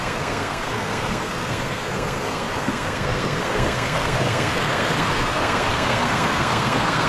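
Steady rushing of flowing water from a stream or cascade, an even hiss-like wash with no breaks.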